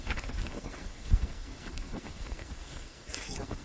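Footsteps through grass and dry leaf litter: soft, irregular rustles and light thumps, with one heavier thump about one and a half seconds in.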